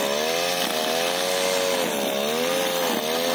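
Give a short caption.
STIHL petrol brush cutter running at high revs while cutting grass, its engine pitch wavering up and down over and over as the load and throttle change.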